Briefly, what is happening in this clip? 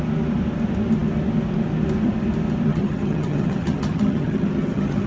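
A steady low mechanical hum, with a few faint light clicks.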